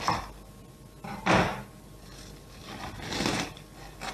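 Plastic film wrapping being cut open with a knife and peeled back by hand, crinkling in short rustles, the loudest a sudden one about one and a half seconds in.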